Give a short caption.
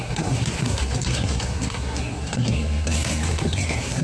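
Irregular clicks and taps of a dog's claws and paws moving on wooden deck boards.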